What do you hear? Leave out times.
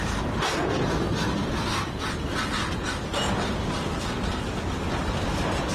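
Freight train of covered grain hopper cars rolling past at close range: a steady rumble of steel wheels on rail.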